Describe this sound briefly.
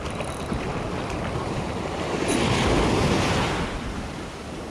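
Small ocean waves breaking and washing around the wader's feet.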